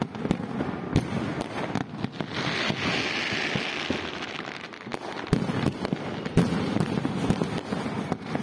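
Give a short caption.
Fireworks display going off without pause: a dense run of bangs and crackling from shells bursting overhead.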